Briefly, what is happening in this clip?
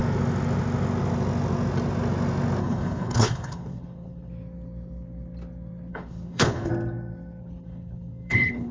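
Microwave oven running with a steady hum, started with a short beep.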